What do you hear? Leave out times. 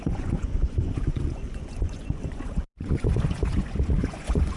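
Footsteps splashing and sloshing through shallow seawater over a rocky reef flat, a rapid, irregular run of low thumps and splashes, with wind buffeting the microphone.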